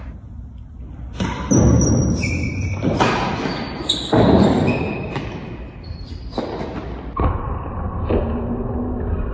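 Real tennis rally: the hard ball struck by rackets and bouncing off the court's floor and walls, a string of sharp, irregularly spaced knocks echoing in the hall.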